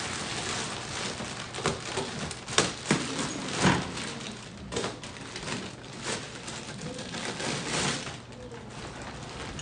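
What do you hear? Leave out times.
Plastic packaging wrap crinkling and rustling in irregular bursts as chair parts are unwrapped.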